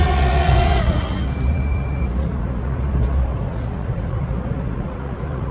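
DJI Mavic Air quadcopter's propellers whining as it comes down onto a hand, the pitch briefly rising before the motors cut off about half a second in once it has landed. A low rumble carries on after the motors stop.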